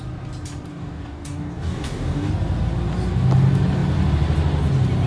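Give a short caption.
Scania OmniCity bus's diesel engine heard from inside the cabin.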